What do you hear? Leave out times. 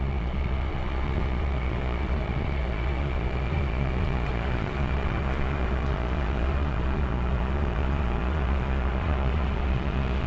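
Motorcycle pulling away.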